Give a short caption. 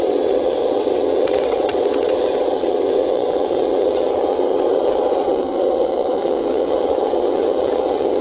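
Electric motor and gearbox of a 1/12-scale KrAZ 260 RC crawler truck running steadily under load as it crawls over rocks and mud.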